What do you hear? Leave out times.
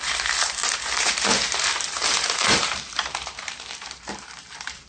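Plastic bubble wrap crinkling and crackling in irregular handfuls as it is slit with a knife and pulled off a small cardboard box.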